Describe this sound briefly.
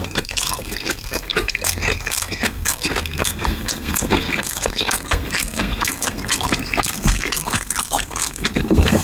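Close-miked chewing of a big mouthful of yeolmu bibimbap, with its young radish kimchi, cabbage and bean sprouts giving dense, rapid wet crunching and mouth clicks.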